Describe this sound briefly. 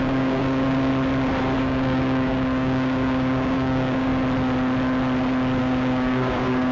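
Model Cessna airplane's motor and propeller running at steady cruise power, a loud, even drone of nearly constant pitch with a light rush of air, picked up close by the onboard camera. The pitch dips slightly a couple of times.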